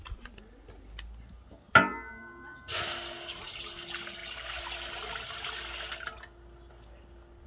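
A metal lid clangs once against a large metal cooking pot, ringing briefly. About a second later water pours into the pot for about three seconds, then stops.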